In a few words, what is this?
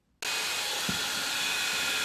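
electric motor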